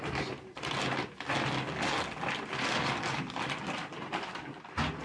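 Plastic grocery bags rustling and crackling as they are handled and groceries are taken out of them.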